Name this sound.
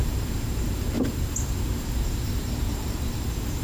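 bird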